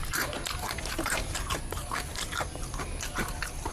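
Close-up chewing and crunching of crispy deep-fried frog in a corn-flour batter: irregular sharp crunches, several a second, thinning out toward the end.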